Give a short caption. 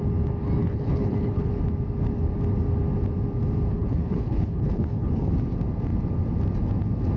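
Cabin noise of an Airbus A320 airliner on approach, heard from a window seat over the wing: a steady low rumble of airflow and jet engines with a constant hum tone running through it.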